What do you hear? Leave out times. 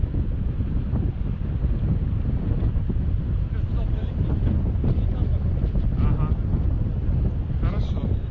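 Wind buffeting a camera microphone in flight under a tandem paraglider: a steady, heavy rush of airflow, strongest in the low range.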